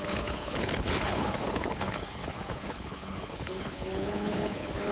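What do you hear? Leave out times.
Motorcycle engine running as the bike is ridden, with wind on the microphone. Its pitch holds steady.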